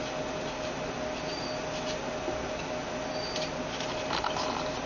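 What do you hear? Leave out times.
Kitchen knife slicing fresh ginger root thin on a wooden cutting board: faint, irregular taps and scrapes of the blade.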